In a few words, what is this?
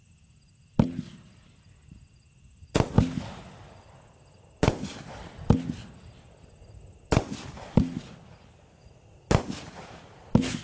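fireworks cake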